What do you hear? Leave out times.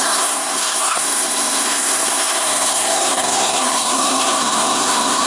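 String trimmer (whipper snipper) running while cutting grass, its pitch wavering up and down as it works.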